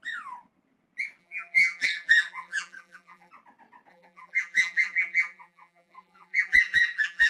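A man's voice made into high, bird-like chirping squeaks, in three quick runs of several chirps a second.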